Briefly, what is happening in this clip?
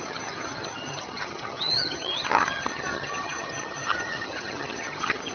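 Open-field farm ambience.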